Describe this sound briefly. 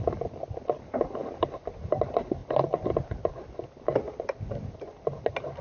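Mountain bike rattling over rough, bumpy grass: irregular clicks and knocks from the bike and its handlebar mount.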